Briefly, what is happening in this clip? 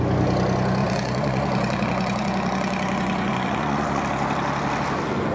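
A motor vehicle's engine running steadily.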